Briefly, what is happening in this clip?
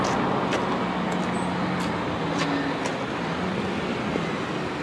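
Double-decker bus approaching with its engine running steadily over street traffic noise, with a few light clicks.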